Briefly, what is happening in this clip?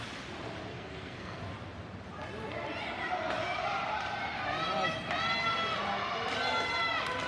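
Ice hockey game in an arena: a steady mix of high-pitched voices of players and spectators shouting and calling out. Scattered sharp knocks and slaps come from sticks, the puck and the boards.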